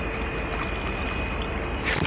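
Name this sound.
wind and water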